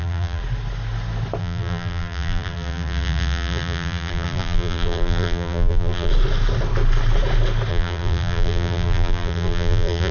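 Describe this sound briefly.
Jeep Wrangler engine running at low trail speed, its low hum shifting a little with the throttle, while the off-road tyres crunch and crackle over dirt and loose gravel.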